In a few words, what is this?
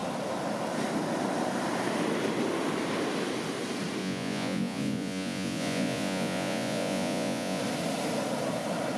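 ocean waves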